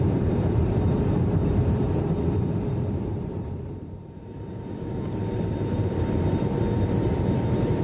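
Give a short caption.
Cabin noise inside an Airbus A320 on descent and final approach.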